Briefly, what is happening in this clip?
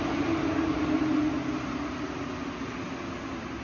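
Cabin noise inside an Alstom NS-16 rubber-tyred metro train in motion.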